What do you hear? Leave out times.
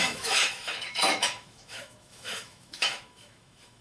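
Steel jack stand clanking and rattling as it is set in place under a raised car.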